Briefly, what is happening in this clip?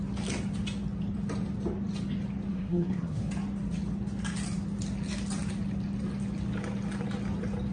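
People eating tortilla chips with cheese dip: scattered short crunches and wet mouth sounds over a steady low hum.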